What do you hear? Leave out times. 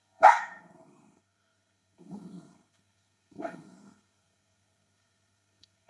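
Cairn terrier barking.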